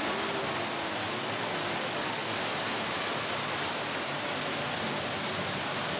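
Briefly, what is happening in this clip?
Indoor fountain's water jets splashing down into its basin: a steady rush of falling water.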